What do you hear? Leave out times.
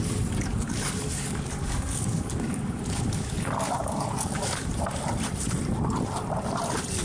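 Wind buffeting the microphone with water splashing against the hull of a small sailing dinghy under way, in a steady rumble with scattered short knocks.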